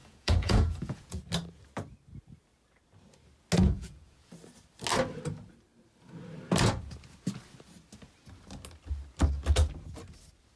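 Wood-grain cabinet doors and drawers of an RV bedroom wardrobe being opened and shut by hand: a series of sharp knocks and thunks, spaced one to three seconds apart.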